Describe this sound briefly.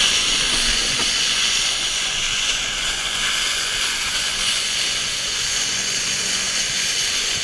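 Steady motor noise mixed with wind on the microphone and rushing water.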